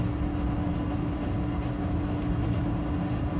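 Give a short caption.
Steady background hum and hiss with a constant low tone, even throughout; the glue work on the card makes no distinct sound.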